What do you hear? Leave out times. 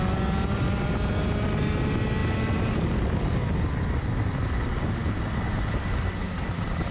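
Rotax Max 125cc two-stroke single-cylinder kart engine heard onboard at racing speed, its pitch repeatedly climbing as it accelerates out of corners and falling away when the driver lifts to brake for the next one.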